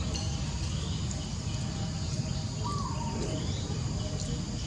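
Forest ambience: a steady high insect drone with a few short bird chirps over a steady low rumble.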